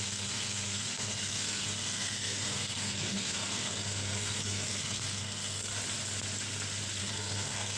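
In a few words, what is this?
frying food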